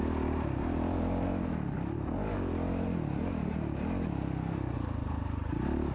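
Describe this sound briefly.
An off-road vehicle's engine running loudly throughout, its pitch rising and falling continually as the throttle changes.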